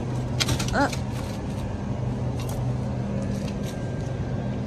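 Steady low hum of the store's background, with a few light clicks and rustles as a plastic-wrapped cucumber is handled, and a short voice sound about a second in.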